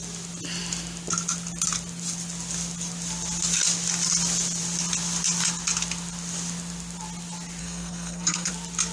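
Scattered light clicks and taps of hands handling satin ribbon strips against a spiral notebook's cover, in small irregular clusters, over a faint steady hum.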